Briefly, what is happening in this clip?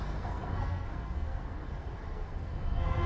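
Deep rumbling swell that grows louder.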